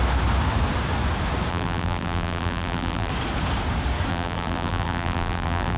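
Steady traffic noise with a low rumble at the airport terminal curb.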